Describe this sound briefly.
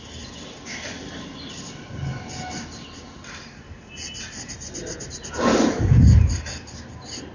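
Pencil scratching on paper in short strokes as lines are drawn.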